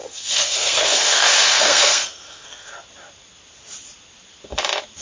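Small metal watch parts, a steel bracelet and spring bar, handled on a hardboard work surface: a rubbing, scraping sound for about a second and a half, then two light metallic rattles near the end.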